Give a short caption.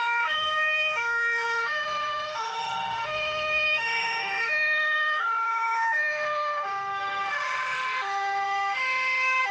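Two-tone sirens (German Martinhorn) on fire engines driving past on an emergency run. Two or more sirens sound at once, out of step, each stepping back and forth between a high and a low note.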